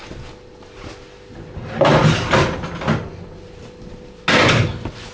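An oven dish being pulled out from under a kitchen grill and handled: a clattering scrape of a few quick strokes lasting about a second, then a single sharp clunk, the loudest sound, near the end.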